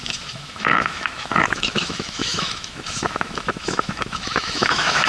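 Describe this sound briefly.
Handling noise of a rod and baitcasting reel on an inflatable boat: irregular clicks and knocks.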